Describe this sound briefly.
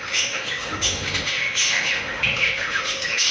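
A flock of budgerigars chattering and chirping without pause, with louder squawks standing out now and then.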